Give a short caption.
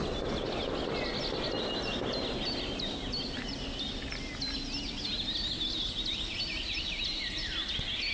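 Birds chirping in many short, high calls over a steady, loud hiss.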